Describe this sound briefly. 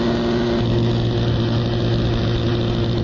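Kubota GC-S500 self-propelled mower's two-stroke engine running steadily under load as it cuts tall, overgrown grass.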